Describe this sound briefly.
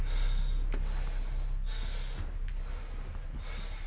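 A low rumbling drone fading slowly and evenly, the dying tail of a burst of gunfire, with faint breathing and a few small sharp clicks over it.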